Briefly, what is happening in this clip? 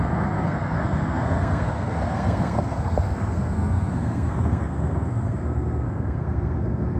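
Road traffic: a steady rumble of cars passing on a multi-lane street.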